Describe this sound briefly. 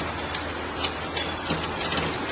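Scrap-processing conveyor line running: a steady machinery hum under a constant dense clatter of broken engine metal rattling along the belts.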